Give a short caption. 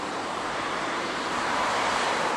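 Steady hum of vehicle engines and traffic.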